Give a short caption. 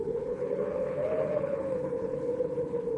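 Ambient soundtrack drone: one sustained tone that slowly wavers up and down in pitch, with a faint higher overtone, over a low rumble.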